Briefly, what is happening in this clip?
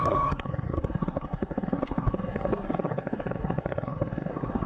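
An Indian Railways WDM-class diesel locomotive approaches and passes close by.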